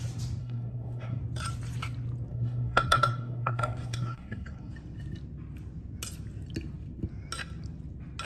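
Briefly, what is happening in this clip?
Wooden pestle pounding green papaya salad in a clay mortar, a quick steady run of knocks, with a spoon clinking and scraping against the mortar as it is turned.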